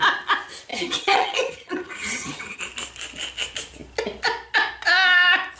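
Women laughing helplessly in breathy bursts, rising to a high, wavering peal of laughter about five seconds in.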